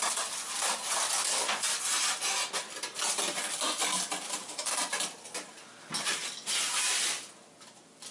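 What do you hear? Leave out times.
A utility knife cutting foam board by hand on a wooden bench.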